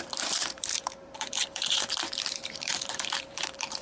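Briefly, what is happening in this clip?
Foil wrapper of a trading card pack crinkling and tearing as it is peeled open by hand, in irregular bursts, with a faint steady hum underneath.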